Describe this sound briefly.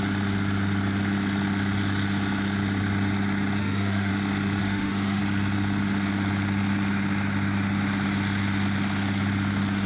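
Schlüter tractor's diesel engine running steadily under load while it pulls a trailed Bleinroth sugar beet tanker harvester, with the harvester's lifting and cleaning machinery adding a steady noisy rush.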